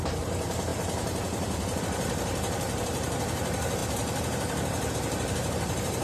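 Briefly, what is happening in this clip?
Consul CWE13AB 13 kg top-load washing machine spinning its basket of laundry, a steady low hum.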